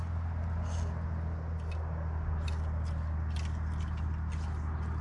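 Small outboard motor on a kayak running at a steady low hum, with scattered sharp clicks over it.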